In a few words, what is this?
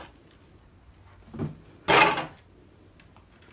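scraping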